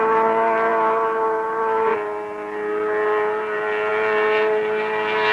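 Racing outboard motor running steadily, its pitch stepping down slightly about two seconds in.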